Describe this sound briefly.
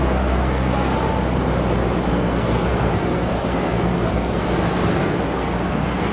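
Boat engines running over steady surf and wind noise on the microphone.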